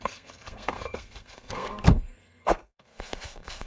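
A series of dull thumps and sharp knocks at uneven intervals, like footsteps and a door being handled.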